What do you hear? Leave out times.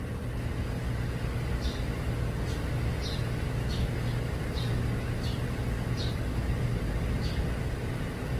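A steady, loud low mechanical rumble with a hum, of the kind an idling engine or machinery makes.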